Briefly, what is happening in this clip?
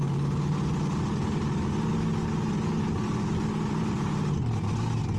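Two-wheel-drive competition pulling tractor's engine running at a fast, loud idle, heard from the cab.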